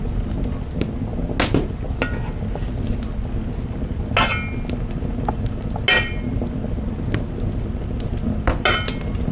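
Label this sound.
frying pan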